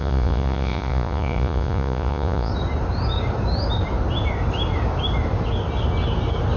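A wild songbird chirping: a few short, high chirps about a second in, then a quick run of them, about three a second, through the second half, over a low, steady outdoor rumble.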